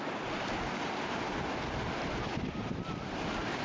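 Ocean surf washing and breaking in shallow water at the shoreline, a steady rushing hiss, with wind buffeting the microphone.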